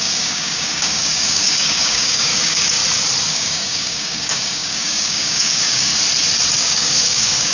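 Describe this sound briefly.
Chunks of raw jackfruit and potato sizzling in hot oil in a metal pan, stirred with a metal spatula that scrapes and clinks against the pan now and then.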